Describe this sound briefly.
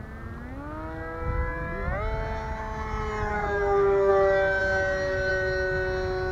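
E-flite Scimitar radio-controlled plane in flight.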